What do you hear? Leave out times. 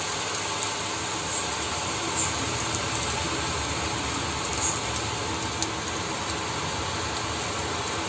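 Egg omelette frying in a pan.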